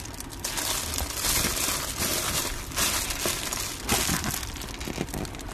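Plastic parcel wrapping crinkling in irregular rustles as a black plastic courier mailer sealed in clear plastic wrap is handled and turned over.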